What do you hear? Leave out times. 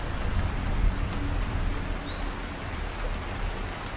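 Steady heavy rain with thunder.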